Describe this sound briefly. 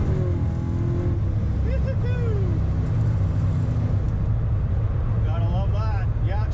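LQ4 6.0-litre V8 in a 1981 Camaro Z28 pulling hard under acceleration through a T-56 six-speed manual.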